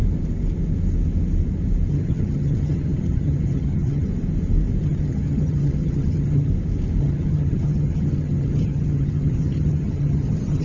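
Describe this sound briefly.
Steady low rumble of a car driving, heard from inside the cabin: engine and tyre noise at an even pace.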